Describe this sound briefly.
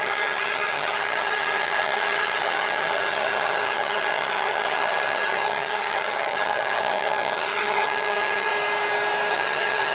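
Handheld heat gun running steadily: blown-air rush with a constant motor whine, aimed at wet epoxy resin to push the white pigment into frothy wave lacing.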